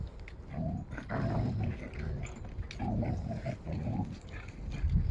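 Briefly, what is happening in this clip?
Dogs play-fighting.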